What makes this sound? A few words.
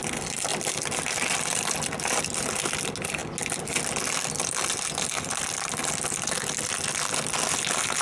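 food wrapper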